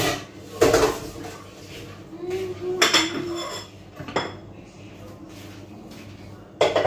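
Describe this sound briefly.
Metal pots, pans and lids clattering as they are lifted off a gas stove and set down.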